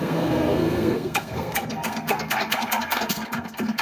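Kirloskar Varsha single-cylinder air-cooled diesel engine being hand-cranked: a whirr as it spins up, then about a second in a quick run of knocks, roughly five a second, as it turns over on compression without settling into running. The engine has starting trouble, which the mechanic traces to a worn bore and piston.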